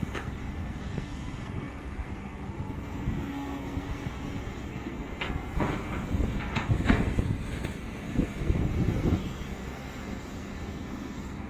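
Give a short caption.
Kobelco long-reach excavator's diesel engine running steadily while it works its boom and bucket in the bank soil, with scattered short metallic knocks.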